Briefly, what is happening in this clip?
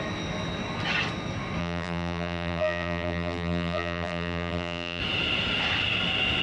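Level-crossing warning bell ringing in a steady repeating pulse while a commuter train runs over the crossing.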